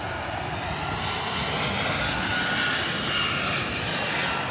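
Airplane passing overhead: steady engine noise with a faint whine that slowly shifts in pitch.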